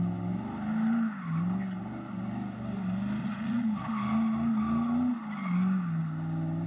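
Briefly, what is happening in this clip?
Car doing donuts: the engine held at high revs, its pitch dipping and climbing as the throttle is worked, with tyres squealing and skidding.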